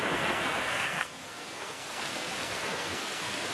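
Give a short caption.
Small ocean waves breaking and washing up a sandy beach.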